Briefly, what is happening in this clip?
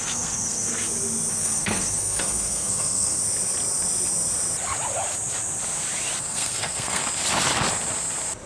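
A steady, high-pitched chorus of summer insects, with a few knocks and clatters from camping gear being handled.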